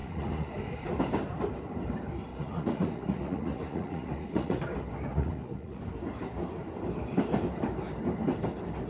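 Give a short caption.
Running noise heard from inside the cabin of a JR East 211 series electric multiple unit travelling at speed: a steady rumble of wheels on rail, with irregular clacks as the wheels pass over rail joints.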